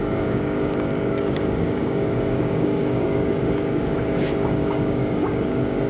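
Steady low machine hum, made of several even tones, with a few faint clicks.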